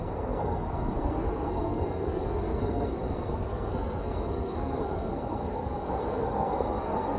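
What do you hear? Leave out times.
Kawasaki T-4 jet trainers' twin turbofan engines at takeoff power during a formation takeoff roll.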